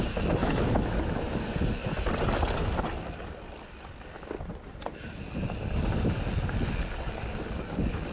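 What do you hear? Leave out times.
Mountain bike riding a dirt forest trail: tyre noise on the dirt and wind rushing over the chest-mounted camera's microphone.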